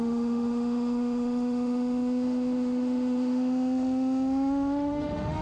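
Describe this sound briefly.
Sport motorcycle engine recorded from on board during a track lap.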